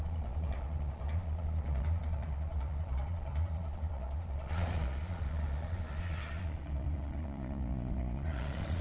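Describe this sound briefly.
Mirage volcano show erupting.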